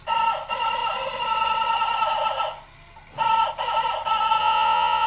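Antique Emilian Wehrle Black Forest rooster clock crowing through its bellows-blown pipe mechanism. It gives two long, steady crows of about two and a half seconds each, half a second apart.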